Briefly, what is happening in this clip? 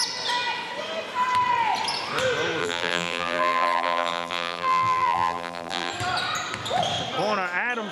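A basketball dribbled on a hardwood gym floor, repeated bounces mixed with the voices of players and spectators, echoing in a large gymnasium.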